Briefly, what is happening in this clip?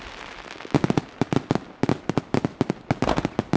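Aerial fireworks display.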